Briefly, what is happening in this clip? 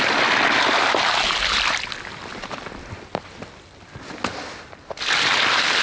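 Water poured from a bag onto the ashes of a campfire pit to douse it, splashing into wet ash.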